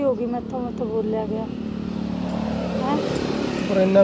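A person speaks for the first second and a half, then a motor vehicle engine's noise swells and fades over a steady low hum.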